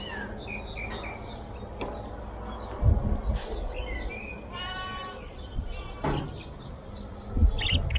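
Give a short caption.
Budgerigars chirping and chattering: many short chirps and warbling, sliding notes.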